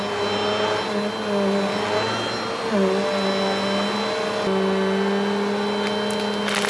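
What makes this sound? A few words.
vacuum cleaner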